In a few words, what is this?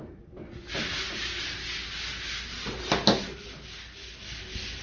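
drill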